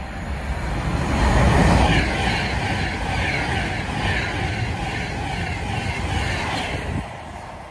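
Avanti West Coast Class 390 Pendolino electric train passing at speed, a rush of wheel-on-rail and air noise. It builds to its loudest about two seconds in and stays loud while the carriages go by. It drops off sharply about seven seconds in as the last coach passes, then fades.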